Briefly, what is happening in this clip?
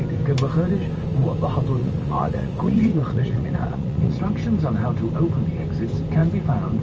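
Voices talking throughout, over the steady low hum of an airliner cabin as the plane taxis.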